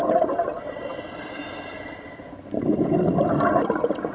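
Scuba diver breathing through a regulator underwater: a steady hiss of an inhale about a second in, then a burst of exhaled bubbles gurgling just under three seconds in.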